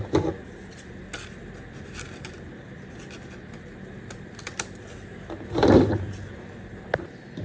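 Light clicks and rustles of crepe-paper leaves and scissors being handled on a tabletop, with a louder thump about five and a half seconds in.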